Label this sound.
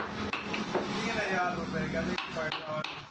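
mallet and chisel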